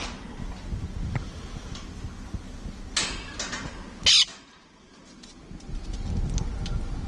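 Stainless steel seed bowl knocking and scraping against the wire cage bars as it is fitted into its holder, with scattered clicks and one loud, sharp clank about four seconds in.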